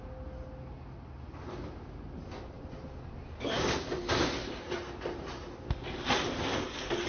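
Excavator tearing into a steel-framed building under demolition: a low steady rumble, then from about halfway loud scraping and grinding with short metal squeals and crunching debris.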